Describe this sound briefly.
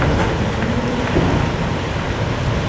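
Giant stripping shovel working: a steady machinery rumble mixed with wind on the microphone.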